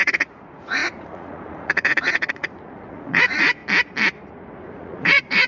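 Mallard duck call blown by a hunter: two runs of fast feed-call chatter, then a few separate quacks and a run of quacks near the end, calling to incoming ducks.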